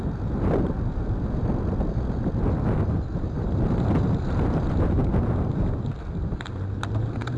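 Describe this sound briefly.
Wind rushing over a chest-mounted camera's microphone as a bike rolls over asphalt, with tyre rumble rising and falling and a few sharp knocks.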